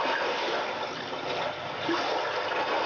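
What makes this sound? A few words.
water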